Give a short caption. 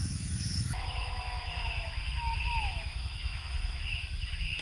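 Outdoor field ambience: insects chirring steadily at a high pitch over a low rumble.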